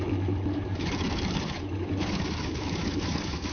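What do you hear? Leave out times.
A wood lathe spinning a large blank while a hand-held gouge cuts into it, with a steady rough scraping and tearing of wood shavings.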